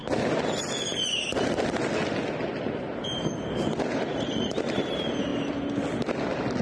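Fireworks and firecrackers going off all around, a dense continuous crackle of many small bangs. A few short high whistles cut through it, some falling slightly in pitch.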